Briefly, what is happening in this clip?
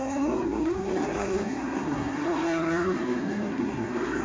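Several autograss single-seater specials racing, their engines revving hard up and down through the bends and gear changes, with a few engine notes overlapping.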